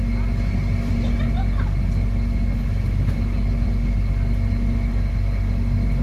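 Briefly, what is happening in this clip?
Cabin sound of an electric airport train running at speed: a steady loud rumble of the wheels on the track, with a constant low hum and a thin high whine.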